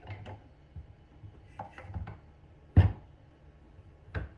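Plastic spacer jigs being set down on a plywood board and slid under the edge of a router sled: a handful of separate knocks and clacks, the loudest about three seconds in.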